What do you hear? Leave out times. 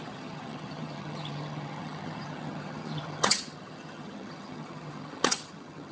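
MacDev Clone VX paintball marker firing.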